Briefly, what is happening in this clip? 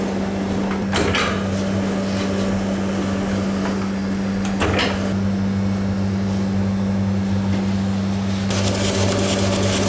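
Steady low hum of bakery machinery.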